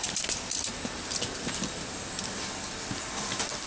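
A quick cluster of sharp clicks and knocks in the first second, then scattered lighter ones, over the steady hum of an airliner cabin.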